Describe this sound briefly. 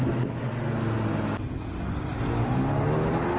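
Supercar engines revving hard as several cars accelerate away one after another, the engine note climbing and dropping again and again as the drivers rev and shift gears.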